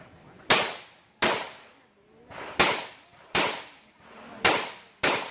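Glock 17 Gen 4 9mm pistol firing six shots in three quick pairs, the two shots of each pair well under a second apart. Each shot has a short echo trailing off after it.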